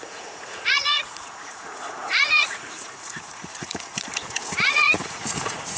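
Hoofbeats of a horse cantering on grass. They are faint at first and grow into a steadier, more distinct run of dull thuds in the second half as the horse comes close. Three short high-pitched calls are heard at intervals.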